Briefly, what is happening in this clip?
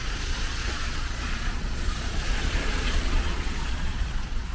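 Heavy rain on a street with two vehicles passing on the wet road, their tyres hissing through the water as each swells past and fades, over a steady low rumble.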